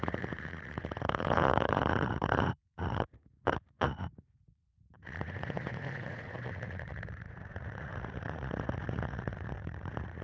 Sound effects > Other
I used the Jez Riley French 'Ecoutic' contact microphone with probe to record the probe moving along the outside of a beanbag.
movement, Contact, Mic, Scratch, friction, scrathing